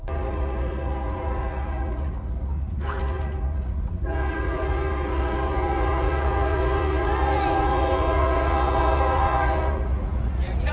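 Train air horn sounding a chord of several pitches: a blast of about two and a half seconds, then after a short break a longer blast of about six seconds, over a steady low rumble.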